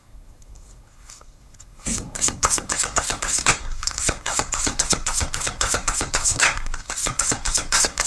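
Deck of tarot cards being shuffled by hand: a quick, dense patter of card snaps and slaps that starts about two seconds in and keeps going.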